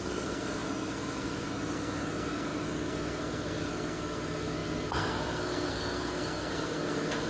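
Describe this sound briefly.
Thermoforming machine running with a steady hum, giving several sharp clanks and clicks as its clamp frame and platens cycle.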